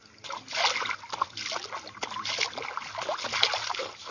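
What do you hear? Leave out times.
Water splashing and dripping as cupped hands scoop it from a canal and throw it onto a face, with spills falling back into the water.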